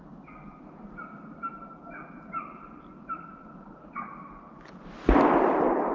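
Hunting hound baying on a track: a run of short yelping bays, about two a second, which stops just before a single gunshot a little over halfway in, whose report rolls away slowly.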